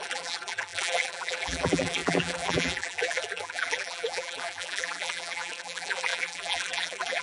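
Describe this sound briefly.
Shallow stream running and babbling over stones, a steady rush of water.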